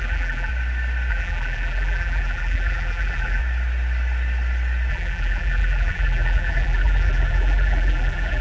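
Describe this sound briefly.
Steady machine hum and low rumble of an aquarium tank's water circulation and aeration, heard through an underwater camera.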